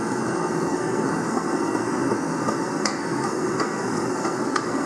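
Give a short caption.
Repeated hammer strikes on a cylinder sleeve, driving it down into the bore of a John Deere 4010 engine block during the overhaul.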